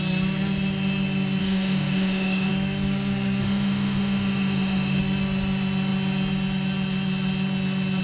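Drone's electric motors and propellers buzzing steadily in flight, heard up close. The pitch swings briefly at the start and again near the end as the motors change speed.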